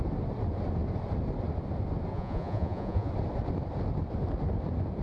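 Steady wind rush on the microphone of a camera on a moving motorcycle, with the bike's engine and road noise underneath.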